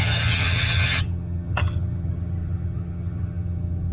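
CB radio on single sideband giving off receiver hiss between transmissions, which cuts off about a second in, leaving a steady low hum with a single click a little later.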